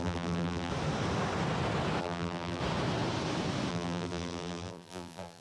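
Sea surf breaking and washing onto a sandy beach, with wind rumbling on the microphone. The surf sound cuts off suddenly about four and a half seconds in, and a few faint knocks and rustles follow.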